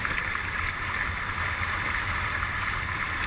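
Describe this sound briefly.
Water hissing and rushing along the hulls of a Stunt S9 catamaran under sail, over a low rumble of wind on the microphone.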